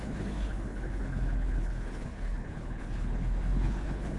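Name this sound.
diesel engine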